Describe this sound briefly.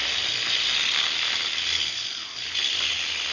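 Angle grinder cutting through steel anchor bolts sticking up from a concrete floor: a loud, high-pitched metal-cutting grind. The motor's pitch drops and climbs again several times as the disc bites into the steel, is lifted off and is set back to the next bolt.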